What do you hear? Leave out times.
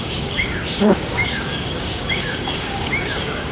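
Outdoor ambience.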